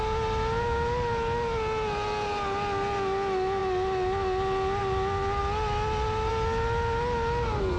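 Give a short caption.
A Restricted 600 micro sprint's 600cc motorcycle engine running at high revs, heard from the cockpit.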